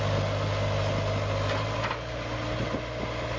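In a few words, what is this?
skid steer engine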